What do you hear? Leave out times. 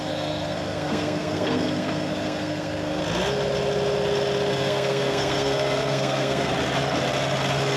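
Kubota SSV65 skid steer's diesel engine running at a steady idle.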